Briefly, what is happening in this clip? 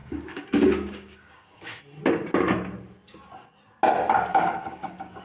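Steel kitchen dishes and utensils clinking and clattering in a string of separate knocks, some ringing briefly, as a steel plate of dough and a lid are handled.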